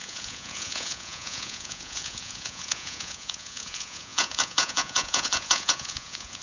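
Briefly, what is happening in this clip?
Rice sizzling in a black metal pan over a wood fire while metal tongs break up the crisp browned crust (okoge) and stir it through the rice.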